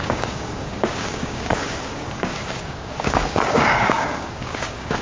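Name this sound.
footsteps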